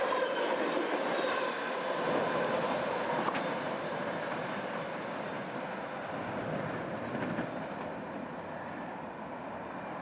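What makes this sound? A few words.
diesel locomotive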